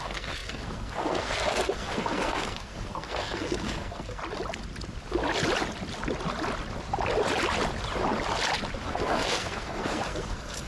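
Water sloshing and splashing in irregular bursts every second or two, over a low rumble of wind on the microphone.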